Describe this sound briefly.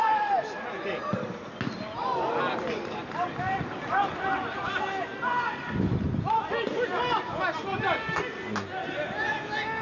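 Outdoor football match sound: players' shouts carrying across the pitch, with a couple of dull ball-kick thuds.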